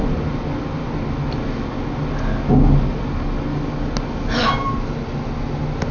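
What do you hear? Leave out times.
About 50-year-old Otis elevator running between floors: a steady low motor hum in the cab, with a few brief high squeaks along the way.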